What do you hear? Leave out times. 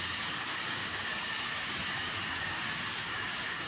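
Steady machine noise of an automatic carton divided feeder and packing line running: a constant loud whir with two steady high whines on top.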